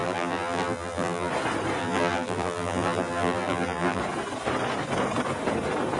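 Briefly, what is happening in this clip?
Light helicopter's rotor and turbine running close by as it hovers low, with rotor downwash buffeting the microphone.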